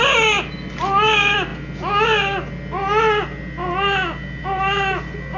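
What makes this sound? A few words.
baby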